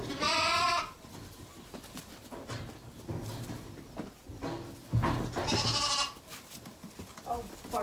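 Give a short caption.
Zwartbles lambs bleating: about six separate wavering bleats.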